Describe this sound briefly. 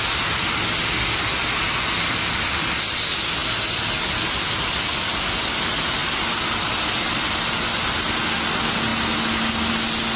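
Particle board sanding line running: wide-belt sanding machines and roller conveyors make a loud, steady industrial noise, a high hiss over a low hum.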